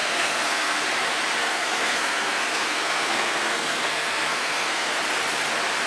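A steady, even rushing hiss.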